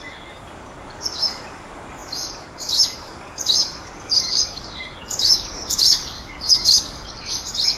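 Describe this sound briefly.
Small birds chirping.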